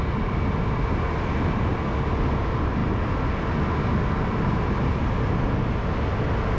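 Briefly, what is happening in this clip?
Steady road and traffic noise from travelling along a city street, with a steady low hum.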